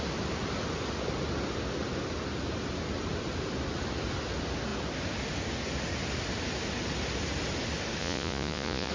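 Steady rush of the flooded Koshi River pouring through and around the barrage's gates and piers, an even unbroken noise heavy in the low range.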